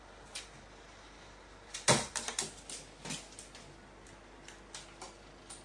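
A carrion crow's feet and beak on a sheet-metal shelf top: a sharp knock about one and a half seconds in, a quick run of clicks and taps over the next second and a half, then scattered light ticks.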